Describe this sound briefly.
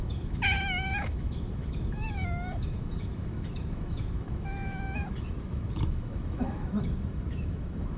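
A cat meowing in short, repeated calls, about six in all.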